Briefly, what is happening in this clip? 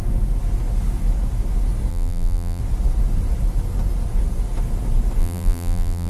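Steady low rumble of a car driving slowly, heard from inside the cabin.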